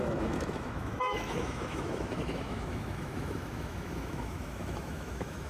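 Steady city street traffic noise, with one short car horn toot about half a second in.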